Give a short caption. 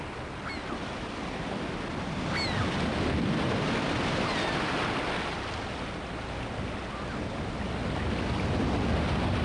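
Waves washing on a shore with wind.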